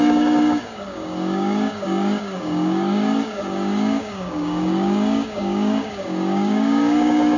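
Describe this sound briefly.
The engine of a Hemi-swapped Toyota Corolla revving hard during a burnout.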